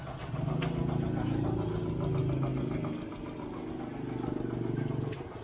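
Motorcycle engine idling steadily, running louder from about half a second in and easing back near the end.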